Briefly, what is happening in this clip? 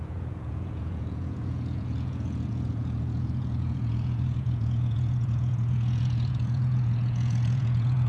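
Hawker Hurricane Mk.I's Rolls-Royce Merlin III V12 engine running at low power as the aircraft taxis: a steady, low drone.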